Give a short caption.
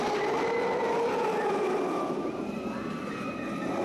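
Steel roller coaster train running along its track.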